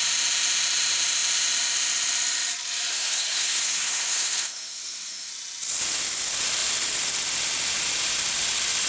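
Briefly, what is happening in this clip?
Belt grinder running.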